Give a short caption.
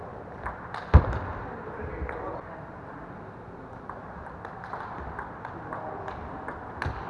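Table tennis balls clicking off bats and table in quick rallies, with voices chattering in the background.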